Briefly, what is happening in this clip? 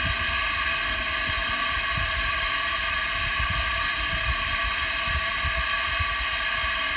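Steady electrical hum of several tones from a New York City subway train standing in the tunnel, with low, uneven wind buffeting on the microphone.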